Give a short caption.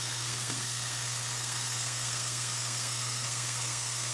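Kitchen faucet running a steady stream of water into a stainless steel pan of cut pumpkin pieces, with a low hum underneath.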